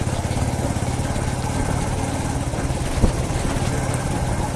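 Motorcycle engine running steadily while the bike is ridden, with a single short thump a little over three seconds in.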